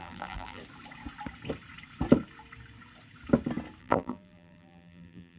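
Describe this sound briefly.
Water splashing and trickling, broken by irregular sharp knocks and clatter.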